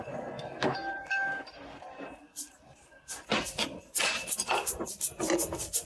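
Longans poured from a small glass cup into the glass jar of a health kettle, clicking and clattering against the glass in a quick run of sharp clinks over the last few seconds. Before that, a few faint clicks and short tones.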